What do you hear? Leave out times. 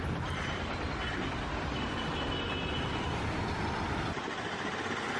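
Roadside traffic noise: vehicle engines and road noise over a general street din.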